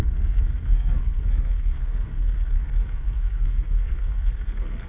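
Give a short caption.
Car driving slowly on a sleet-covered road, heard from inside the cabin: a steady low rumble of engine and tyres, with a few faint brief squeaks.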